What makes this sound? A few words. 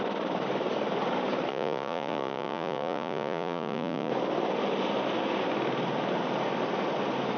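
helicopter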